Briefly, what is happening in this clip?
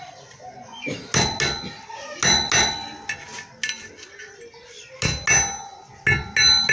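About ten sharp metal-on-metal clinks and knocks, several in quick pairs, each ringing briefly: steel tools and parts of a Honda CD70 motorcycle's rear sprocket hub being handled and knocked together.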